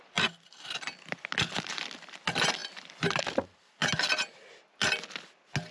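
A pick chipping at bedrock: about seven sharp strikes of metal on rock at irregular intervals, each with a short ringing clink, knocking the rock flatter over a detected target.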